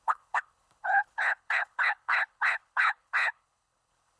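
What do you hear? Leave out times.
Three-reed diaphragm turkey mouth call blown as a yelp: two short soft pops.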